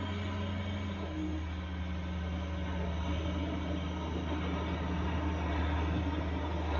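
Case IH 9280 articulated four-wheel-drive tractor's 375-horsepower six-cylinder diesel engine running steadily as the tractor drives slowly closer. Its pitch drops slightly about half a second in, and it grows gradually louder toward the end.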